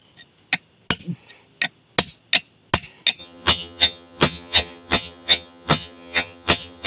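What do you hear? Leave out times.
Hand hammer striking a steel chisel held on a stone slab.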